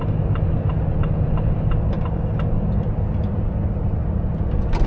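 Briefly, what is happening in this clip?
Volvo FH truck's six-cylinder diesel engine running steadily.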